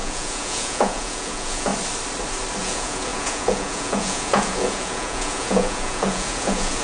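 Caramelised onions and garlic sizzling in oil in a frying pan as they are stirred with mixed herbs. A utensil scrapes and knocks against the pan in short, irregular strokes, about one a second.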